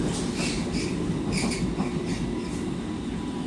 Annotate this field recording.
Lillevann, Oslo: Oslo T-bane (Oslo metro) announcements at Lillevann stop.